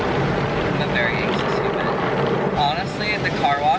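Loud, steady drone of car wash vacuum motors running, with a voice over it from about three seconds in.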